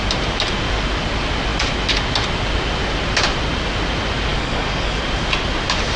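Computer keyboard being typed on: about ten sharp, irregularly spaced keystroke clicks over a faint steady hiss.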